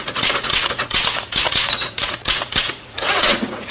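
Typewriter keys struck in quick, irregular runs of sharp clacks, about six a second, with a longer noisy sound near the end.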